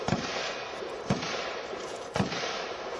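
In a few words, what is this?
rifle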